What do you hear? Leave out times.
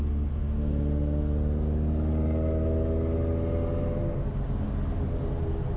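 Subaru WRX's turbocharged flat-four with a straight-piped exhaust, heard from inside the cabin while driving: a loud, steady low exhaust note whose pitch climbs slowly and drops back at each upshift, several times.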